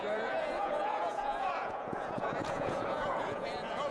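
A crowd of football players shouting and chattering during a sprint relay in a large indoor practice hall. Around two to three seconds in comes a quick run of sharp knocks.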